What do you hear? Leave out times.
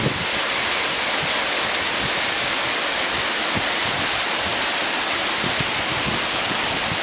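Waterfall pouring into a rock pool: a steady, even rush of falling water.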